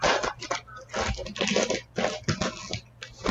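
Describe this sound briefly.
Foil wrapper of a hockey trading-card pack crinkling and tearing as it is opened by hand, in a run of short, irregular rustles.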